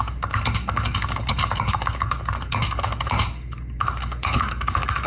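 Keys of two TI-99/4A Mitsumi membrane keyboards being pressed rapidly and at random, in two runs of quick clicks with a short pause about three seconds in. The new old stock keyboard and the original sound exactly the same.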